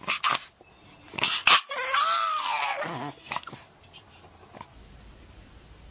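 A dog whining: one drawn-out call that rises and then falls away in pitch, about one and a half to three seconds in, after a few short sharp sounds. A faint steady hiss takes over about four and a half seconds in.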